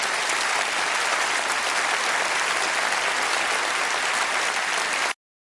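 Large crowd applauding steadily, then cutting off suddenly about five and a half seconds in.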